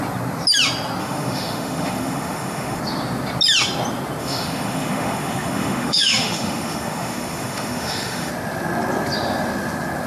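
Yellow-shafted northern flicker giving three loud, short calls that drop sharply in pitch, about three seconds apart, with faint high chirps of other birds in between.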